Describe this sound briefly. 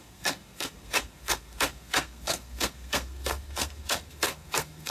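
A tarot deck being overhand-shuffled by hand.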